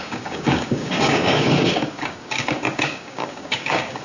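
Irregular clicks, taps and small rattles of hands working on the plastic centre-console trim around a car's gear lever.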